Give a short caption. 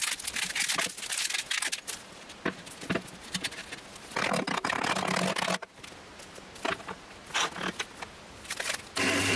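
Irregular clatters, scrapes and knocks.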